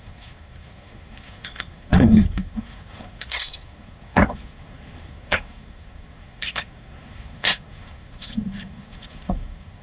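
An old cast-metal hand drill and its small steel parts set down one by one on a hard worktop. A heavy thud about one and a half seconds in is followed by a string of sharp metallic clinks and taps, one ringing briefly, as the chuck shell and its cone-shaped jaws are laid beside it.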